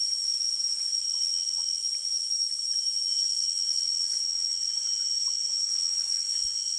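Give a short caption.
Steady high-pitched drone of forest insects, unbroken throughout, over a faint hiss of flowing stream water.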